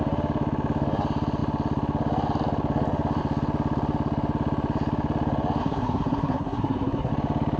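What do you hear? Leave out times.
Dirt bike engine running under throttle.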